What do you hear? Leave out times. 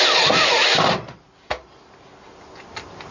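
Cordless drill driving screws through a gate hinge into a timber gate post.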